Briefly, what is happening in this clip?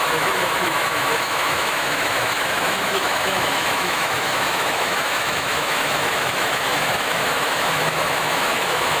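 O scale model trains running on the layout, a steady, loud noisy wash without breaks, with a crowd talking faintly underneath.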